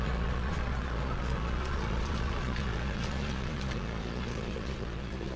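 A Mercedes G-Class's 3-litre diesel engine pulls steadily up a rocky track, growing gradually fainter as the vehicle drives away. Sharp scattered clicks and crunches of stones come from under the tyres.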